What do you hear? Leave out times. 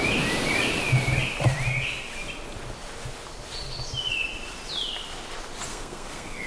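Woodland birds calling.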